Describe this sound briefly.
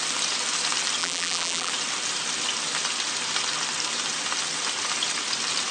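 Meatballs frying in hot oil in a cast-iron skillet: a steady sizzle with constant small crackles.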